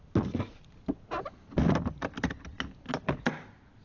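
A run of knocks, clacks and thuds as detailing gear and bottles of buffing compound are handled and set down while being packed away.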